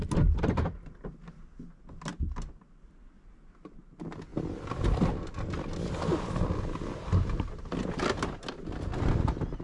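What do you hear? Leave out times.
A person getting out of a Mercedes-Benz S-Class W221: irregular rustling, knocks and clicks of movement in the driver's seat.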